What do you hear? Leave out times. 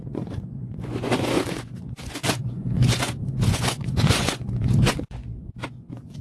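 Sealed plastic bags of LEGO pieces crinkling and rustling as they are handled, in irregular crackly bursts. A low steady hum runs underneath.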